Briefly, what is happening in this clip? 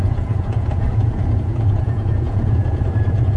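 Small locomotive running along the track, heard from on board at the front of the engine as a loud, steady low rumble.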